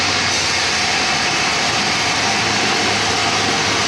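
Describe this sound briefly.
Sawmill band saw running and cutting lengthwise through a large teak log: a loud, steady hiss of the blade in the wood over the running machine.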